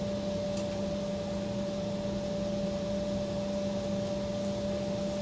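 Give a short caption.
Cabin noise inside an Embraer 170 taxiing at low speed: its General Electric CF34 turbofans run at idle with a steady whine over a rumble and the rush of cabin air.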